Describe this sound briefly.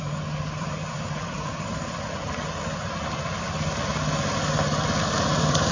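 ATR 72 twin-turboprop airliner on final approach with its gear down: a steady low drone of its engines and propellers, with a few steady low tones.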